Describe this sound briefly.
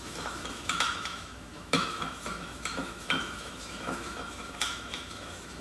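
Metal spoon stirring slime in a glass bowl, scraping and clinking now and then against the glass.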